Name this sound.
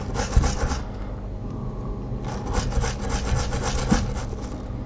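toothbrush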